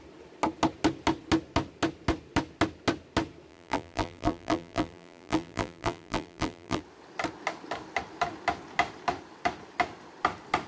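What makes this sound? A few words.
hammer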